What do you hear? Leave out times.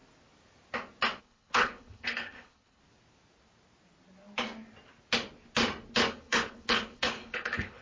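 Blacksmith's hand hammer striking a red-hot axe head on an anvil, forging the blade to shape. It starts with a few light blows.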